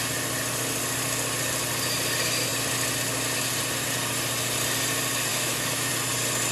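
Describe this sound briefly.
Band saw motor running steadily with a low hum while its blade cuts a curve through a wooden board.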